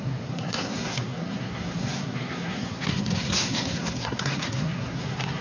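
Sheets of paper being handled and gathered up on a desk: scattered light rustles, taps and clicks, over a steady low hum.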